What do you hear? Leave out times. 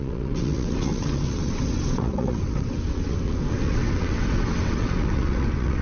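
LiAZ-5293.60 city bus running, heard from inside: steady low engine and drivetrain noise.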